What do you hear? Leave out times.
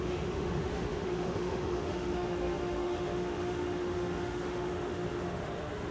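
A steady engine hum with a few constant tones over a low rumble, with wind on the microphone.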